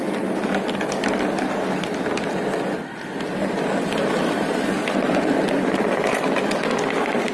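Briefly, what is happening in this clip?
HO scale model passenger coaches running on model track: a steady rattling roll of small wheels on rail, with frequent light clicks.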